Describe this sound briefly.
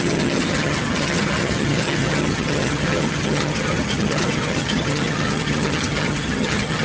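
Small square baler working behind a John Deere tractor.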